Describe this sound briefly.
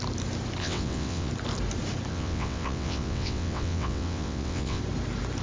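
A dog licking and nibbling at its own paw while grooming: faint, irregular wet clicks and smacks of tongue and teeth.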